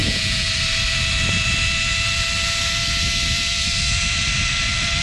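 Zipline trolley pulleys running fast along the steel cable with a steady, unchanging whine, under a heavy rush of wind on the microphone from the speed of the ride.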